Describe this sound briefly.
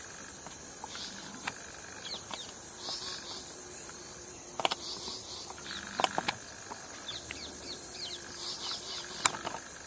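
Forest ambience.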